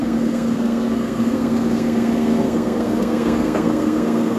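A steady low machine hum with a few even tones, like a fan or other running motor, holding level throughout, with one faint click near the end.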